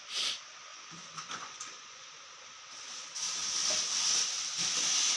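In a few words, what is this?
rustling and scrubbing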